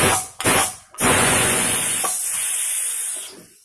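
Steam hissing out of the vent pipe of a Prestige Popular aluminium pressure cooker as its weight is lifted off to let the pressure out. There are two short spurts, then a longer hiss that dies away over about two seconds as the pressure drops.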